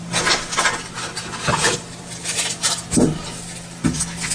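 Light paper rustling and soft taps as small wrapped tablet packets are set down on a printed paper sheet, with a sharper tap about three seconds in.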